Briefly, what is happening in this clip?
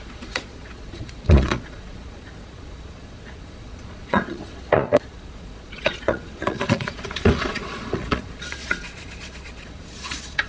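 Kitchen handling sounds while mixing a dressing: a wooden spoon stirring and scraping in a glass mug, among a series of sharp knocks and clinks of utensils and containers.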